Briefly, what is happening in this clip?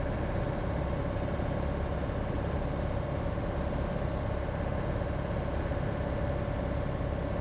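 Cessna 182's piston engine and propeller droning steadily, heard from inside the cabin, on final approach to land.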